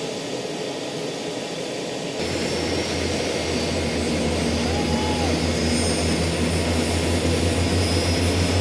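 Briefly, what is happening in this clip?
Boeing AH-64 Apache twin-turboshaft attack helicopter running on the ground: the rotor beats steadily under a high turbine whine that rises slowly.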